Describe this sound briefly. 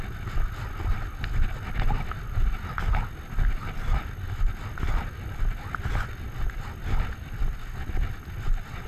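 Walking noise picked up by a body-worn camera: regular low thuds of a person's footsteps on cobblestones, with scattered small clicks and some wind rumble on the microphone.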